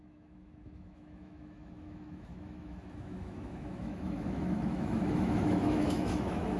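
Electric locomotives hauling a goods train approach over the crossing and pass close by, growing steadily louder. A steady low hum from the locomotives is joined by rising rumble of wheels on rail, with a couple of sharp clicks near the end.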